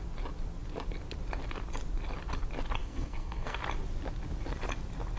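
Close-miked chewing of a toasted mac and cheese grilled cheese sandwich, with irregular crunches of the toasted bread.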